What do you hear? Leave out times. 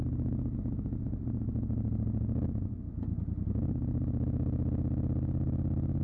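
Triumph Scrambler 1200 XC's 1200 cc parallel-twin engine running under the rider at low city speed.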